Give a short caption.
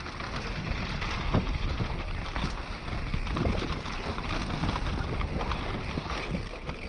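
Wind buffeting the microphone of a camera on a mountain-bike rider descending a dirt trail. A rushing rumble swells and fades with speed, with scattered knocks and rattles from the bike over the bumps.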